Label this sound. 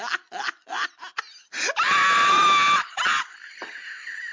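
laughter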